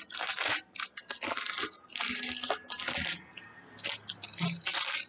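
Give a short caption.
Thin plastic bag crinkling and rustling in irregular bursts as it is handled and pressed into shape.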